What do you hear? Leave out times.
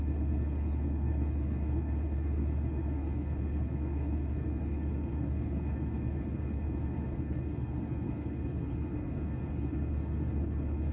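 Jet airliner's turbofan engine heard from inside the cabin during the climb after takeoff.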